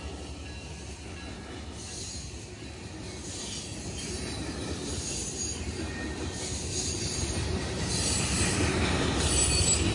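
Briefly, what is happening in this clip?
Freight locomotive's horn cutting off.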